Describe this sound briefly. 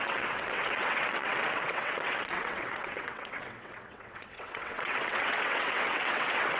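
Large audience applauding steadily.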